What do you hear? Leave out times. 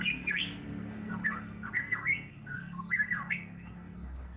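A caged pitohui (cucak emas papua) calling loudly.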